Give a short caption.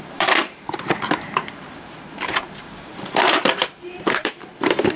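Clear plastic VHS clamshell cases being handled, opened and snapped shut: irregular sharp plastic clicks and knocks throughout.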